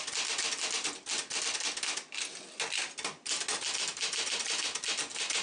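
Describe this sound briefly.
Brother Accord 10 (JP-7) manual portable typewriter being typed on steadily: a rapid run of typebar strikes and key clacks, broken by a few short pauses.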